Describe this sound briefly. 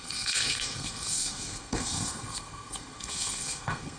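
A large sheet of origami paper being handled, folded and creased by hand: faint rustling and sliding of paper.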